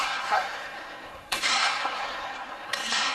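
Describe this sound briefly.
Shotgun shots at clay targets on a trap line.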